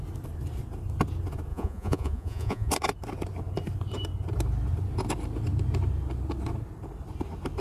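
Small clicks, taps and rattles of a hand tool and plastic trim as a car's centre console is unfastened, over a steady low rumble.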